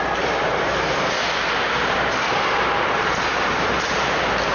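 Ice hockey play in an arena: a steady wash of skates carving and scraping the ice, with a few sharp clacks of sticks and puck about halfway through.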